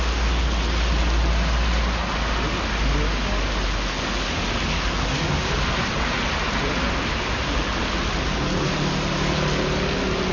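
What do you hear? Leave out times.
Steady rain falling, an even hiss throughout.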